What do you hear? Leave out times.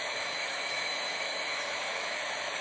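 Handheld Revlon hair dryer running steadily, blowing air with a constant motor whine.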